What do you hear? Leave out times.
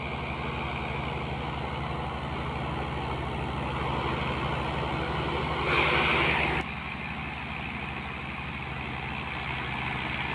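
Diesel tractor engines working hard under heavy load: a Massey Ferguson 385 towing a Fiat 480 and its trolley heaped with sugarcane. The engines drone steadily and low.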